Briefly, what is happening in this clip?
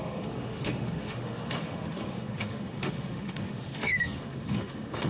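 Subaru Impreza coupe driving on a wet road, heard from inside the cabin: steady low engine and tyre noise with scattered light clicks.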